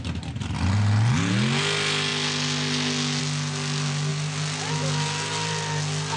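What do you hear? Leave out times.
Mud racing truck's engine at hard throttle.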